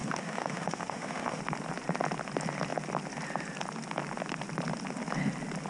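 Rain striking close to the microphone, heard as many irregular light ticks over a soft hiss.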